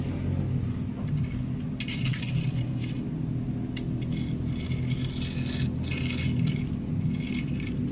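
Short bursts of gravel scraping and rattling as a long pole prods about on the stony ground, over a steady low hum.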